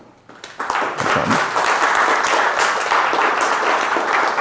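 Small audience applauding, starting about a second in and keeping on steadily.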